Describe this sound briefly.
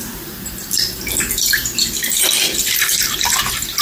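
Pale pandan water poured in a thin stream from a glass jar into a glass measuring jug, trickling and splashing faintly.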